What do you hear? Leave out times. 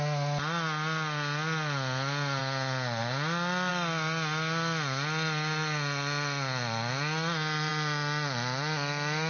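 Two-stroke chainsaw cutting into a tree trunk at full throttle.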